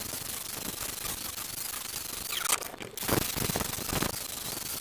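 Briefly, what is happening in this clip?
Angle grinder with an abrasive disc sanding the weathered wooden rim of an old cart wheel, a steady rough grinding noise.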